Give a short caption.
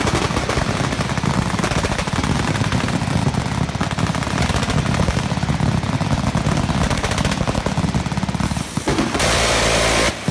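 Automatic gunfire.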